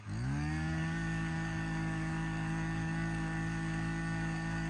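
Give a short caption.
Maruyama 26cc two-stroke brush cutter engine revved up to high speed and held there.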